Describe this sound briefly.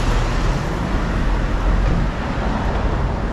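Road traffic on a busy city street: vehicle engines running close by in a steady low hum.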